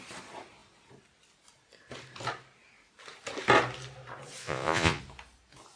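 Paper and craft pieces being handled on a table: rustling with several sharp knocks and taps. The loudest knocks come a little under 3.5 s in and around 4.5 s in.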